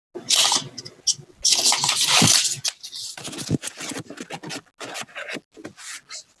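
Handling noise on a video call's microphone: bursts of rustling and scraping, the loudest about two seconds in, then a string of small clicks and taps.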